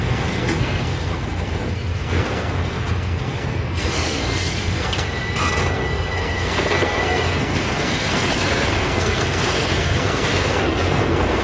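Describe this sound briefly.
Double-stack intermodal well cars rolling past: a steady rumble and clatter of steel wheels on rail.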